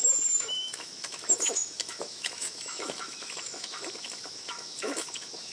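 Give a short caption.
Two small dogs lapping milk from a steel bowl: quick, irregular clicks of tongues in the milk.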